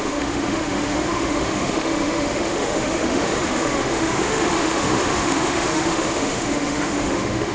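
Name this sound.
machinery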